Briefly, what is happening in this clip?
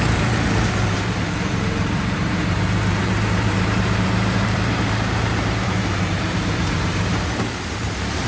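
Dump truck's diesel engine running while it reverses, with a reverse alarm beeping steadily.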